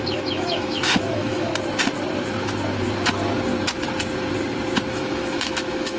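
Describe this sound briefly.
Stick (arc) welding: the electrode crackles and sizzles with scattered sharp pops as it welds a bent steel hook onto a flat bar.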